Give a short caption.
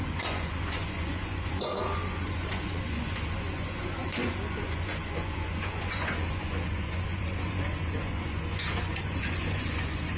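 A metal ladle clanks and scrapes in a steel wok of champon vegetables and soup, over a steady low hum. There are scattered knocks.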